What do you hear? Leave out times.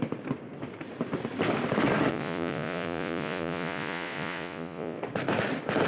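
Many fireworks and firecrackers going off at once: a dense crackle of rapid pops and bangs that swells and eases.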